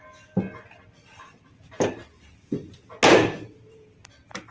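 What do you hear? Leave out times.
A raised dog cot knocked and clattering as a dog noses under it and lifts it: a few separate knocks.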